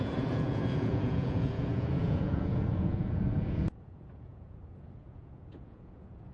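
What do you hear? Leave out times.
Loud jet roar of a Batik Air Boeing 737's twin CFM56 turbofan engines at takeoff climb power as the airliner passes close overhead.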